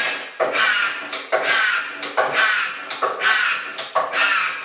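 Festool DuraDrive DWC 18-4500 cordless autofeed drywall screwdriver driving collated screws into plasterboard one after another, about one a second. Each screw is a sharp snap followed by a short whir of the brushless motor.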